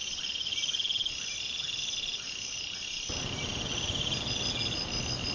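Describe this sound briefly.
Night insects chirping in a steady chorus, short repeating pulses at several high pitches.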